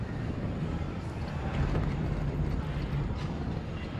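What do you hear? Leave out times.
Steady low rumble of wind buffeting the microphone on a moving sky-ride cable gondola.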